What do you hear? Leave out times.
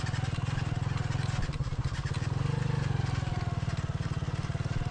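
Honda motorcycle engine running steadily at low road speed, heard from the rider's seat.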